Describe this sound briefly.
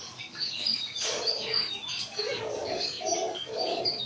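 Caged doves cooing, several low coos coming in short runs, some three in a row, over a steady scatter of high, quick chirps from small birds.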